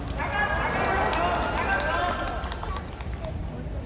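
Voices calling out loudly from about half a second in until nearly three seconds, several overlapping, over a steady low hum.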